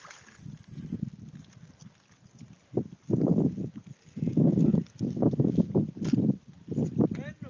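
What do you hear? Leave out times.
Shallow water splashing and sloshing as a hooked striped bass is drawn through the rocky, weedy shallows and grabbed by hand.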